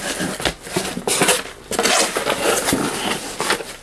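Cardboard shipping box being opened: its packing tape is slit and pulled and the cardboard flaps are handled, giving a few short scraping, tearing bursts about a second apart.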